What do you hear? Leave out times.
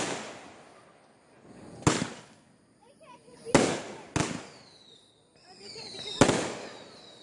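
Aerial fireworks bursting overhead: a string of loud bangs at irregular intervals, some in quick pairs, each trailing off in echo.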